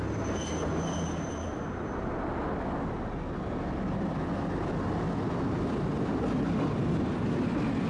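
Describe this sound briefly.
Tosaden streetcar running along street-level tracks among passing road traffic.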